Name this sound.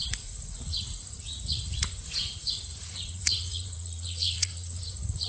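scissors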